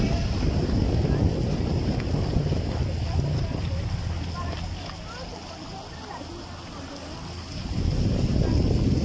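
A small boat's motor running under way, with wind buffeting the microphone. The sound eases off in the middle and grows loud again near the end.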